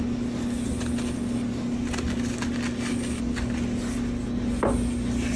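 Low steady hum of room tone, with one short knock about four and a half seconds in.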